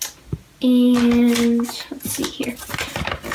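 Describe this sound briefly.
A folded paper instruction sheet being unfolded, crinkling and rustling in quick irregular crackles.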